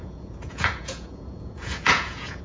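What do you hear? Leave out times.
A kitchen knife cutting peeled raw potato into small cubes on a wooden cutting board.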